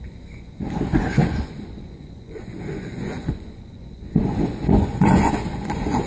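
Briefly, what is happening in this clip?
Handling noise from an air pistol being lifted and turned in its cardboard case.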